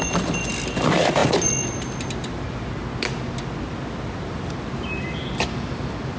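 Mountain bike clattering over rocks: a burst of rattling and knocking about half a second in, followed by two single knocks a couple of seconds apart as the bike comes to a stop among the boulders.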